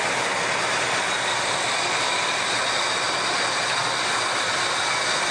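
1977 Lincoln Continental's V8 engine idling steadily with the hood open.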